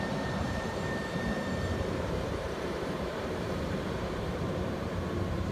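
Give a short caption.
Tatra T3 tram approaching along the track.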